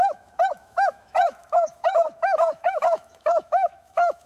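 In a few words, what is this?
dog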